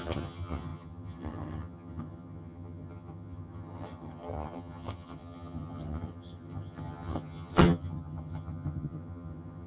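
Soft rustling and handling noises, then a car door shut with one loud thunk about seven and a half seconds in.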